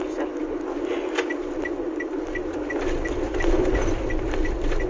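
Steady road and engine noise inside a moving car. About one and a half seconds in there is a sharp click, followed by a light, even ticking about three times a second.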